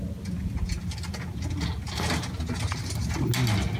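Domestic pigeons cooing close by, with one low coo loudest about three and a half seconds in, over scattered light clicks and rustles.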